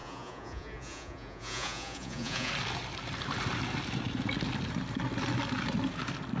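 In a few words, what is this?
pouring water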